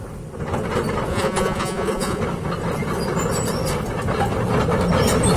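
Hyundai HX220 tracked excavator travelling on pavement: its engine runs steadily under a continuous clatter of steel track links, with occasional high squeaks from the tracks.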